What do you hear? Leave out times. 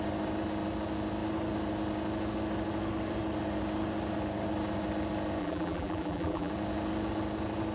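Yamaha R6 inline-four engine of a micro sprint car idling steadily at an unchanging pitch.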